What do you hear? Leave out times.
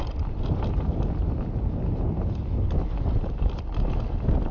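Mountain bike riding down a dirt trail: tyres rolling over dirt and stones and the bike rattling over bumps, under a steady rumble of wind on the action camera's microphone.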